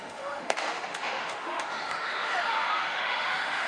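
Starting pistol fired once, under a second in, starting a kids' sprint race. A crowd's shouting and cheering then builds and grows louder.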